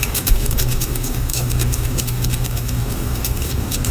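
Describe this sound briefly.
Collar-stay rake scraping back and forth over the pins of a padlock's Corbin core, with a collar-stay tension wrench holding tension. It makes rapid, irregular light clicking and scratching, with a few sharper clicks, over a low steady hum.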